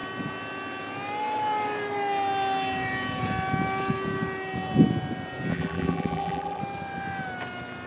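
Radio-controlled Icon A5 model airplane flying overhead: its motor and propeller make a steady whine that slowly rises and falls in pitch as it circles. Gusts of wind buffet the microphone in the middle, the loudest a little past halfway.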